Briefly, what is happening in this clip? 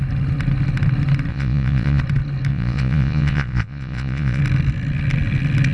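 Steady wind rumble and road noise on a bike-mounted action camera while riding a road bike.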